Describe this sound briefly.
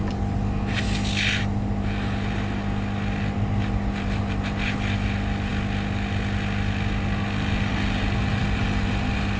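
Steady electrical hum and background noise at a soldering bench.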